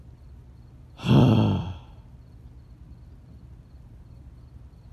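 A man sighs heavily once, a single long breathy exhale about a second in, in dismay at a camera dropped in the water.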